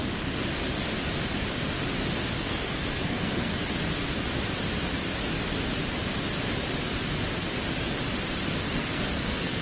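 Steady rushing noise of wind buffeting the microphone, with a constant hiss over a low, unsteady rumble.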